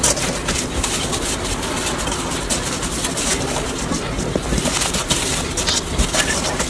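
Gloved hands tossing oiled, seasoned potato wedges in a stainless-steel bowl: a steady wet rustling and squishing with many small clicks of wedges against each other and the bowl.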